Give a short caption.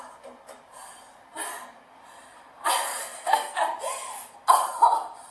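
A woman's sharp, forceful exhalations and effort grunts during dumbbell squats.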